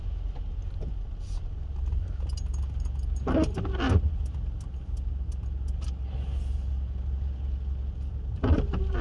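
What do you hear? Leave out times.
Steady low rumble of a car driving slowly, heard inside its cabin.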